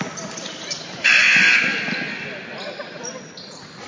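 A basketball being dribbled on a hardwood gym floor, the bounces echoing in the hall, among players' distant voices. A bit over a second in comes a loud burst of hiss lasting about half a second.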